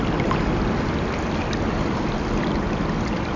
頭城鎮金盈里, Yilan County - Under the bridge
Under the bridge, The sound of water, Traffic Sound
Sony PCM D50+ Soundman OKM II